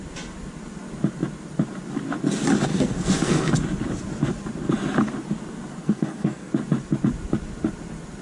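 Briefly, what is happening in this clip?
Handling noise as baseball caps are held up, turned over and swapped by hand.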